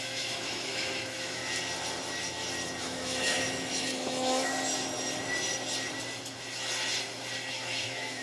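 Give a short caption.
Steady drone of heavy diesel machinery as a gut ship's clamshell grab crane swings and lowers its grab of sand.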